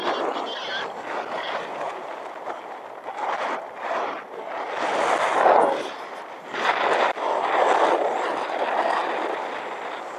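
Wind rushing over a roof-mounted camera on a moving SUV, swelling and fading in irregular gusts, over the vehicle's road noise on a sandy track.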